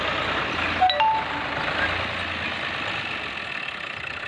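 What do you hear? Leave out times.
Diesel farm tractor engine running steadily as it drags a rear scraper blade through loose soil.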